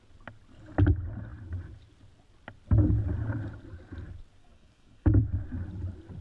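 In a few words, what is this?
canoe paddle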